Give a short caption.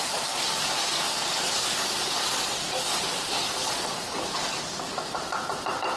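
Sauce sizzling in a hot frying pan as a spatula stirs it through.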